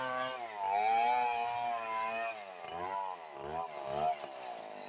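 Stihl 070 chainsaw's large two-stroke engine running under load as its bar cuts through a log. The engine pitch sags and recovers in slow swells, then dips sharply several times in quick succession in the second half as the chain bogs in the wood.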